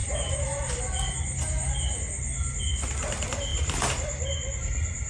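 A dove's wings beating in a quick flurry as it lifts off, ending in a sharp wing clap about four seconds in.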